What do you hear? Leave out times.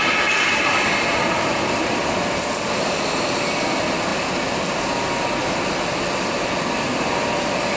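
Steady machinery noise in a heavy-fabrication workshop.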